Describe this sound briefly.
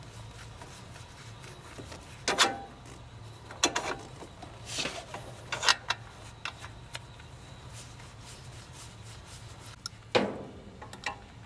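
Scattered sharp metal clinks and knocks with rubbing between them as an adjustable wrench and gloved hands work at the copper pipe fitting on an air-conditioner compressor, over a steady low hum.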